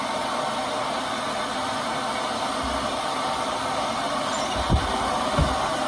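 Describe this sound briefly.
A steady whooshing hiss from a running appliance holds at an even level throughout.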